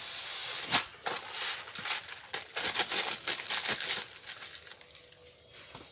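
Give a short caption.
Plastic packet of granulated sugar crinkling as the sugar is poured into a dry metal kadai to start a sugar syrup.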